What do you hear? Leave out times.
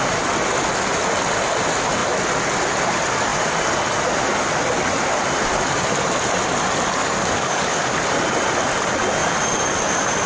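Shallow rocky river flowing steadily over and around boulders, a constant even wash of water.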